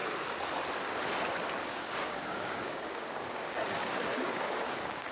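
Sea water washing against shore rocks, swelling and ebbing every second or so.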